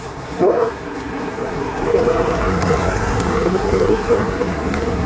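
Vegetable oil poured from a plastic bottle into a kazan, a steady pouring splash that builds slightly over a few seconds. A dog barks once, sharply, under half a second in.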